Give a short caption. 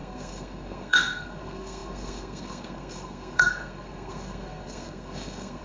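A pastry brush clinking against a small ceramic bowl of egg white as it is dipped and brushed across cookie dough in a baking pan.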